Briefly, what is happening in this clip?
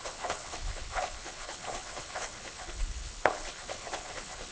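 Large kitchen knife chopping fresh epazote leaves finely on a plastic cutting board.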